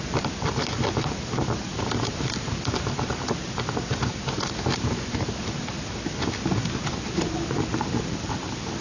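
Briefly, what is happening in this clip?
Dwarf hamster gnawing and chewing a shelled peanut: runs of quick, irregular tiny crunches and clicks as its teeth work the nut.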